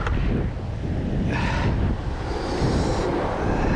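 Wind buffeting the microphone, a steady low rumble, with a short hiss about one and a half seconds in.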